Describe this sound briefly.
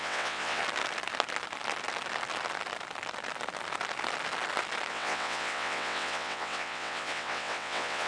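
Heavy rain pouring down, a dense steady patter of drops that swells and eases gently.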